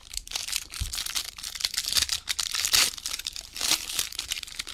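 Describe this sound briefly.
Trading card pack wrapper being crinkled and torn open by hand.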